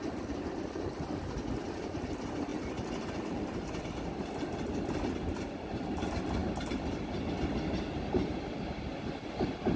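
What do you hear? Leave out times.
Siemens Vectron electric locomotive creeping up to its coaches for coupling while shunting: a steady hum and rumble of the locomotive and its wheels on the rails.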